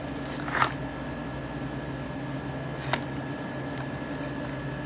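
Steady low background hum with two short clicks, about half a second in and about two and a half seconds in.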